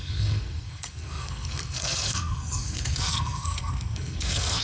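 Dry leaf litter rustling and crunching in irregular bursts as a knife is worked into the ground to cut wild mushrooms out at the base, with a click about a second in. A faint steady high tone runs underneath from about a second in.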